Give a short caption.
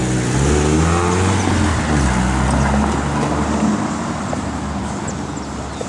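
A car drives past, its engine pitch rising as it accelerates.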